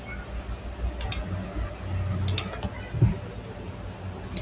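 Computer mouse clicking: four short clusters of clicks spread a second or more apart.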